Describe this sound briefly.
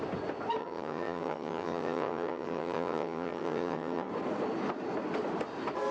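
Steam whistle of a 2-8-2 steam locomotive blowing long blasts in three groups, each a chord of several notes sounding together, over the steady rumble and clatter of the coach's wheels on the rails.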